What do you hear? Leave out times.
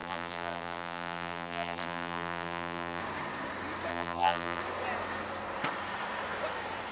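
City street traffic: a steady rumble of passing vehicles.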